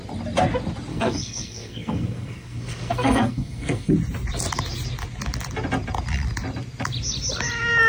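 Domestic cat giving one long meow of about two seconds, slowly falling in pitch, near the end. A few light clicks and knocks come before it.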